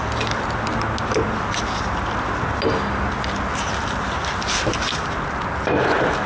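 Small metallic clicks and taps from a 1.9 TDI piston and connecting rod being handled by gloved hands while the piston pin circlip is worked out. There are two louder knocks, one about two and a half seconds in and one near the end, the second ringing briefly.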